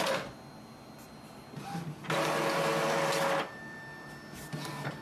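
Epson Expression Home inkjet printer running a colour copy job, feeding and printing a sheet. There are two loud stretches of mechanical whirring, one right at the start lasting under a second and another of about a second and a half near the middle, with quieter running between and after.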